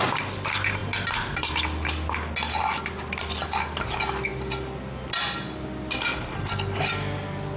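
A metal spoon scraping and clinking inside a small steel spice-grinder jar, clearing out freshly ground masala in a run of irregular scrapes and taps, with one sharper knock about five seconds in.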